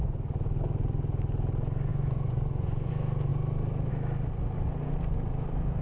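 Motorcycle riding along in rain, the engine and passing air making a steady, loud rumble.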